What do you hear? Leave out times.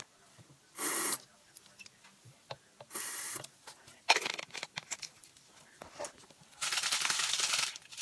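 Bursts of rustling handling noise.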